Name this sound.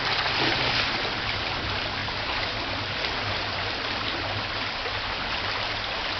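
stream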